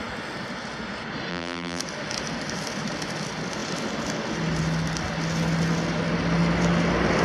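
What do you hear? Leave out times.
Diesel engine of a heavy multi-axle transporter running steadily, a low rumble under a noisy hiss.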